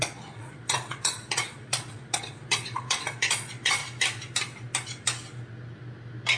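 Spatula scraping and knocking against the inside of a small ceramic bowl, a quick irregular run of sharp clicks, as beaten egg is scraped out into a mixing bowl; the clicks stop about five and a half seconds in, with one more near the end. A steady low hum runs underneath.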